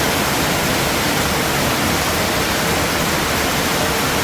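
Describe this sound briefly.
Steady rain falling: an even, unbroken hiss with no separate drops or gusts standing out.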